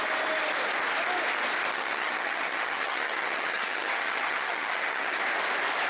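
A group of people applauding steadily, a dense, even clapping that holds at one level throughout.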